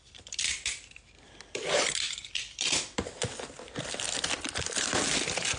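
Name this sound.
plastic wrap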